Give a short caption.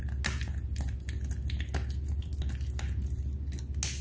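A small dog gnawing and chewing on a hand-held chew.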